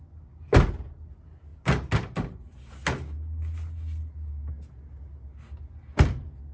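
A pickup truck door is shut with a loud thunk about half a second in. A few quicker knocks and taps follow as a new rocker panel is pressed into place against the sill, and there is another loud thunk near the end.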